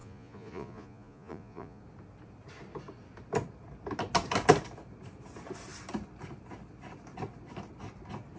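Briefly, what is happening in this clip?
Scattered clicks and taps of plastic and a screwdriver as a 2010 Honda Pilot's third brake light housing is handled and fitted back onto the rear hatch. The clicks are irregular, with a handful of sharper knocks standing out.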